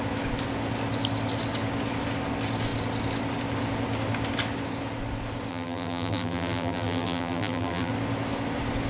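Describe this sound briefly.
Blue-handled scissors cutting across the top of a paper envelope, with scattered small snips and paper rustles over a steady low hum.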